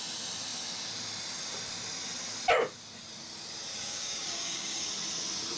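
Robotic vacuum cleaner running with a steady high hiss. About two and a half seconds in, a spaniel gives one sharp, loud bark at it.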